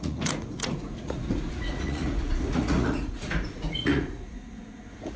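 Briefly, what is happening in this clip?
Elevator doors sliding, with a rumble as they run and a few knocks and clicks.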